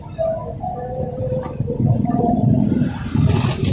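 Roadside ambience: faint distant voices over a low, steady rumble, with a few short high chirps and a brief hiss near the end.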